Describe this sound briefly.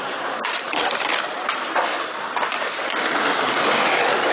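BMX bike tyres rolling and scuffing on smooth skatepark concrete.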